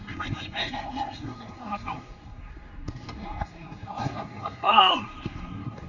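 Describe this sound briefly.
Live sound of an amateur football match in play: players calling and shouting across the pitch.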